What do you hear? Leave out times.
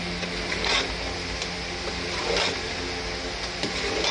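Metal spoon scraping against an aluminium pot while chicken curry is stirred.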